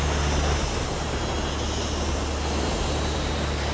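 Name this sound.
drone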